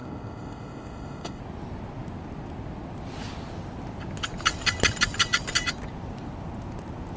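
Coffee beans rattling inside a lidded stainless steel camp pot as it is shaken while roasting over a campfire. About eight quick metallic clattering shakes come in a burst of a second and a half, a little past halfway, with a wood fire crackling faintly underneath.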